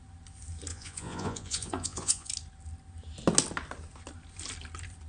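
Wet squishing and irregular clicks as a green plastic spoon scrapes and mashes the juicy flesh of a half watermelon, with a toddler's eating sounds. The sounds are busiest between about a half and two seconds in, and the sharpest click comes a little later.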